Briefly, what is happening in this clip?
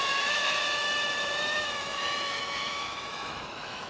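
DJI FPV drone's motors and propellers whining as it spins up and lifts off.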